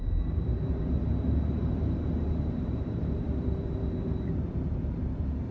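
Air-brake truck's diesel engine running to build air pressure, with the low-air-pressure warning buzzer sounding a steady high tone that cuts off about four and a half seconds in, as the air pressure climbs past about 61 PSI.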